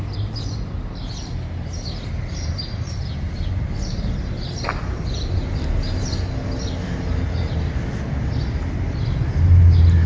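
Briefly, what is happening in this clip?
Outdoor ambience of birds chirping over and over.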